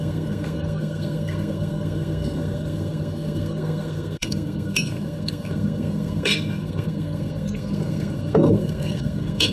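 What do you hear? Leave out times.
Forks and knives clinking on china plates and glassware at a dinner table.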